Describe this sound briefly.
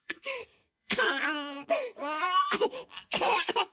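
A newborn baby crying in several high wails with short breaks between them.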